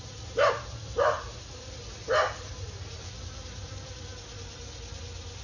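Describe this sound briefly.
Dog barking.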